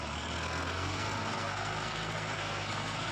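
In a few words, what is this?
tractor engine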